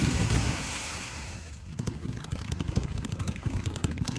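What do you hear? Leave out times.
Fireworks display: dense, continuous crackling and popping of aerial shells and firecrackers.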